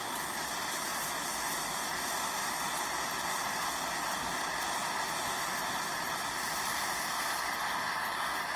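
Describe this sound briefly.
Coleman 530 white-gas stove's pressurized burner running steadily with an even rushing sound, burning off the last fuel left in the tank after it has been drained.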